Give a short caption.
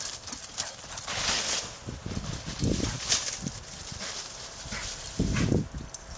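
Two Carolina Dogs playing and running through dry fallen leaves, with irregular rustling and crunching of leaves under their paws and dog sounds now and then.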